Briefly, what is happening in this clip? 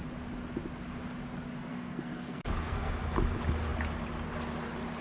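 Wind rumbling on the microphone over a steady low hum, with a few faint clicks.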